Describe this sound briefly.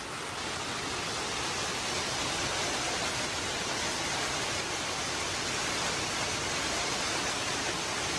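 Heavy rain pouring down onto and around a plastic tarpaulin overhead.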